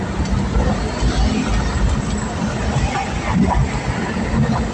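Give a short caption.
Motorcycle on the move: a steady engine hum under a dense, uneven low rumble.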